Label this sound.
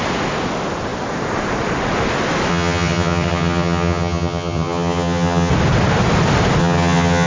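ocean noise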